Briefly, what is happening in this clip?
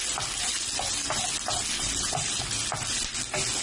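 Chopped onion and ginger sautéing in hot oil in a nonstick frying pan: a steady frying sizzle.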